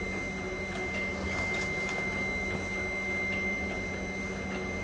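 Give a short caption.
A narrow-web label printing and die-cutting machine running steadily. Its steady mechanical hum carries a high-pitched whine and light clicking.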